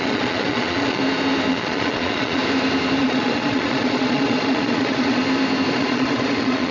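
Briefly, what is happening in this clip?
Jet airliner engines running at taxi power: a steady whine with a strong low hum, slowly growing louder.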